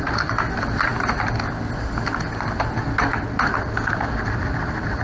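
Typing on a computer keyboard: irregular, separate keystrokes at a few per second, a few of them louder than the rest.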